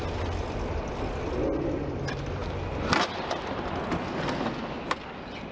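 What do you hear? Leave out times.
Sport-bike engine running steadily.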